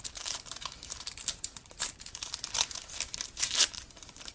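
Foil wrapper of a Yu-Gi-Oh! Duelist Genesis booster pack crinkling and tearing as it is opened by hand, a dense run of irregular crackles.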